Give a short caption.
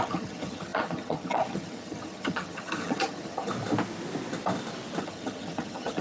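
Sparse small clicks and taps of a screwdriver and screws against the plastic lamp assembly of a vintage Sansui 881 receiver as it is fitted and screwed back in.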